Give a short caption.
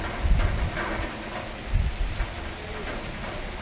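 Heavy rain falling steadily on an open dirt courtyard, with a few low thumps.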